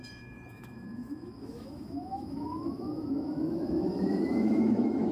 Soundscapes > Urban
final tram 15
hervanta, finland